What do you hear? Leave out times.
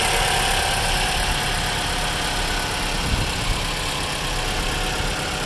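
Toyota Camry 2.5-litre four-cylinder engine idling steadily under the open hood.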